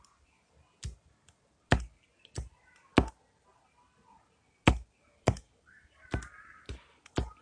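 Stylus tapping and clicking against a tablet's glass screen during handwriting: about a dozen sharp, irregularly spaced clicks over quiet room tone.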